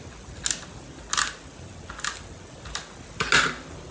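Small cardstock pieces being handled on a cutting mat: five short paper rustles and taps at irregular intervals, the sharpest one near the end.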